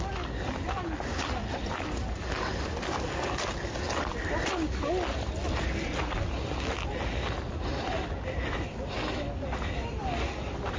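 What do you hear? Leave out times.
Footsteps of someone walking, with people's voices talking in the background.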